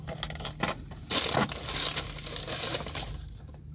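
Cardboard toy boxes with plastic display windows being handled and swapped, rustling and crinkling with scattered light knocks; the sharpest knock comes about one and a half seconds in.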